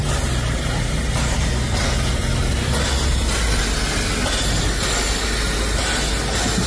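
Narrow-gauge steam tank locomotive 99 7237-3 standing under steam: a steady low rumble with hiss that swells and fades roughly once a second.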